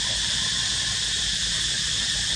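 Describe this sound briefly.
Steady chorus of insects droning, a high even buzz that holds throughout without pauses.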